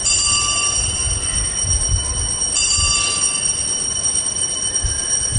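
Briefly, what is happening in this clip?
Altar bells rung at the elevation of the host during the consecration.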